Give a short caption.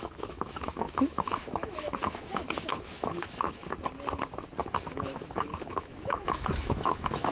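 Horse hooves clopping.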